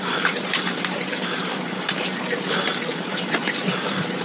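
Redmi 4A's plastic back cover being prised off by fingers: a handful of sharp clicks, spread out, as its snap clips let go, over a steady faint hum.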